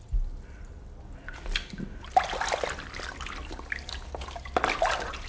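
A glazed bowl being washed by hand in a stone sink: water splashing and dripping, with a few short sharp knocks of the dish near the middle and end.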